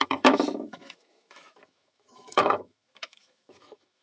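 Knives being handled on a wooden tabletop: a loud clatter as a knife is laid down about a quarter second in, a second sharp knock a couple of seconds later, then a few small clicks of a knife in its plastic sheath.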